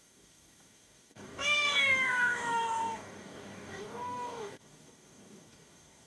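A domestic cat meowing twice: a long meow that sinks slightly in pitch, then a shorter, quieter meow that rises and falls.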